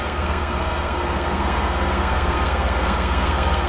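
A steady low mechanical rumble with a fast, even flutter, slowly growing louder.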